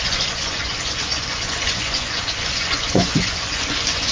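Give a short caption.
Water dripping and trickling from a wet cloth filter bag into a cup, faint small drips throughout.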